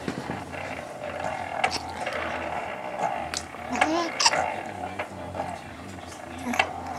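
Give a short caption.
A young infant cooing and making soft vocal sounds, in short separate coos, with a few sharp clicks in between.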